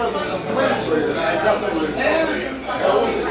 Funchal, rua do Seminario - snack bar atoca
having coffee at the atoca snack bar in one of the back streets of Funchal.